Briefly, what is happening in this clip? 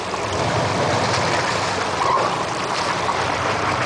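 Water running and trickling steadily down a muddy trail rut, broken by a few sharp knocks.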